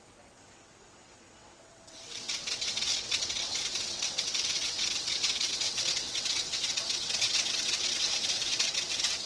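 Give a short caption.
K'nex toy motor running with its plastic gears rattling, driving the crane.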